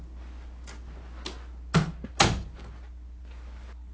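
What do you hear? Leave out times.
Cardboard box flaps being handled, with scattered rustles, clicks and taps.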